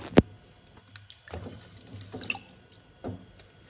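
Water splashing and dripping in a stainless steel bowl as a hand lifts peeled taro pieces out, with a sharp knock against the bowl about half a second in and a few smaller splashes after.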